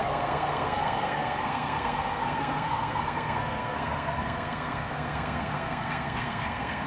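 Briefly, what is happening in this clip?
Train running.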